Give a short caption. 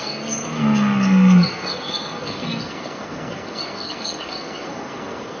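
Red deer stag roaring, the rutting call: two long, low bellows.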